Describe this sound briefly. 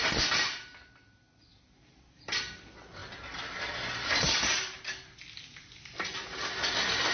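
Homemade steam-powered water pump cycling.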